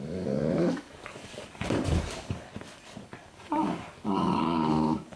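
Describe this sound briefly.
Two dogs play-fighting, growling in drawn-out bursts.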